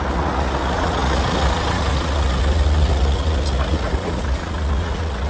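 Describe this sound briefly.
Steady low engine rumble, like a truck engine idling.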